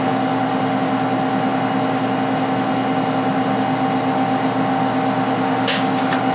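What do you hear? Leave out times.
Steady machine hum made of several steady tones over a faint hiss.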